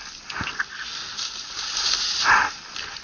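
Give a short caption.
Thin plastic bag crinkling and rustling as caught Amur sleeper (rotan) fish are put into it, in three louder swells, with a few short knocks.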